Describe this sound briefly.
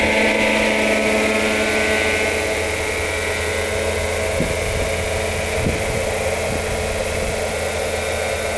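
Radio-controlled Winco MD 369 scale helicopter in flight: the steady whine of its motor and rotors.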